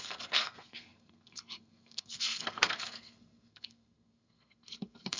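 Paper rustling in a few bursts as book pages are leafed through in search of a passage, with a couple of sharp clicks near the end.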